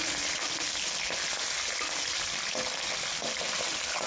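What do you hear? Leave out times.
Fish pieces frying in hot oil in a metal wok.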